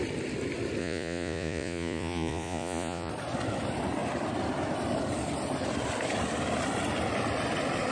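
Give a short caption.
Sand-and-water slurry gushing from a dredge pump's discharge pipe into a flooded plot.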